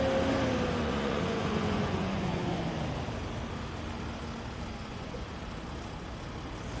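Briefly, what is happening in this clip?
Motor vehicles driving past on a city street.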